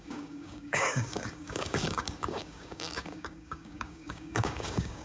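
Sulcata tortoise eating: irregular crunching bites and clicks, the strongest about a second in and shortly before the end.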